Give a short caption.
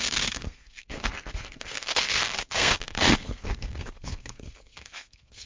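Wide tan hook-and-loop (Velcro) strips being peeled apart by hand.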